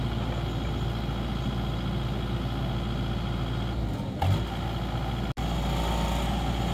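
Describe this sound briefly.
Kubota compact excavator's diesel engine running steadily under load as it digs, with the hydraulics working and a few sharp knocks.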